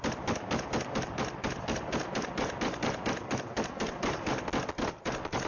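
Two AR-15-style rifles firing together in a rapid, continuous string of overlapping shots, many a second.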